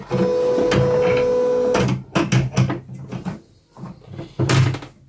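The CNY E900 embroidery machine's embroidery-arm motor gives a steady whine for about two seconds as the carriage moves through calibration. Light clicks follow, then a loud clack near the end as the embroidery hoop is fitted onto the carriage.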